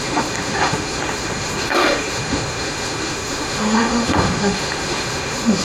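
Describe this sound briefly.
Crickets chirping in a steady pulsing trill. Over it come scattered knocks of a kitchen knife cutting bamboo shoots on a wooden board.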